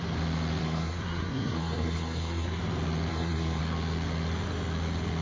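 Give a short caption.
Carlton 8018 stump grinder on a Bobcat T870 compact track loader grinding a large oak stump. The loader's diesel engine runs hard and steadily under load.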